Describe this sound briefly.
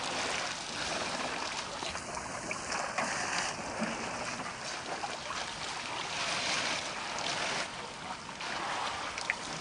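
Water splashing and sloshing as a herd of elephants drinks at a waterhole, their trunks stirring the surface; a steady hiss with a few faint ticks.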